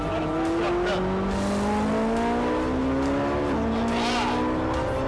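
Sports car engine heard from inside the cabin, accelerating hard with a steadily rising pitch, then dropping sharply at an upshift about two thirds of the way in before climbing again.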